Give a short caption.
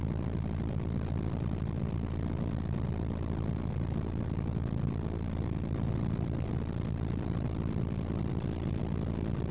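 City bus engine running steadily with a low-pitched hum, heard from on board the bus.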